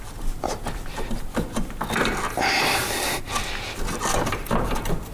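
Screwdriver levering and scraping against the front lower suspension arm of a Peugeot 405, working the arm off its stuck front bush: irregular metal knocks and clicks, with spells of scraping about two and a half seconds in and near the end.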